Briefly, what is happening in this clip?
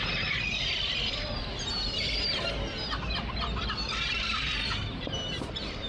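Gulls calling, many short high cries overlapping one after another.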